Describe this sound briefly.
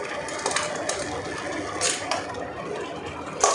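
A pot of crab broth simmering with a steady fast bubbling. Metal tongs clatter against the pot and slosh the crab pieces in the broth as they are lifted out.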